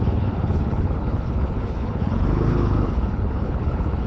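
Two-wheeler running at low speed, its engine hum mixed with steady wind rumble on the camera microphone.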